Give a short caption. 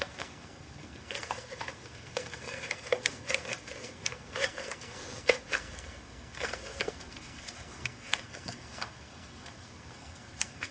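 Hard plastic parts of a Dyson V6 cyclone assembly being handled and turned over in the hands: scattered clicks and light knocks.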